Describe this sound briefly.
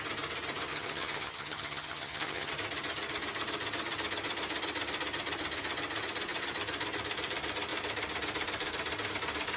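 Firecracker-making machines running with a loud, fast, continuous mechanical clatter.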